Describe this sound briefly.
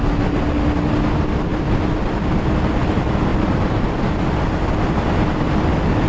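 Yamaha YZF-R6's 600 cc inline-four running at steady cruise.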